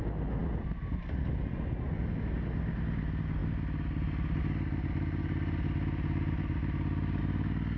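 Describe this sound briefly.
Ducati Hypermotard SP 821's L-twin engine running through a Termignoni full race exhaust while riding at low speed.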